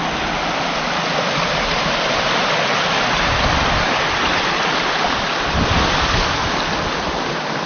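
Rushing floodwater after heavy rain, running steadily over a road. Wind buffets the microphone twice, about three and a half and five and a half seconds in.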